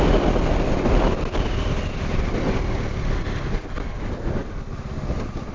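Wind rushing and buffeting over the microphone while riding a Bajaj Dominar 250 motorcycle, with its single-cylinder engine running steadily underneath.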